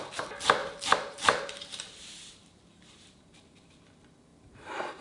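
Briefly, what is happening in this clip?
Knife chopping food on a cutting board.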